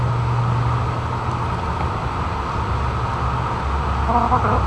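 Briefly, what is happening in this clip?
Hens pecking soup from a ceramic bowl over a steady low rumble.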